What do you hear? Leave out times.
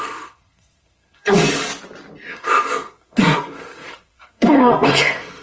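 A young man's hard exhales and strained grunts with each rep of a one-arm overhead dumbbell lift, about five short bursts.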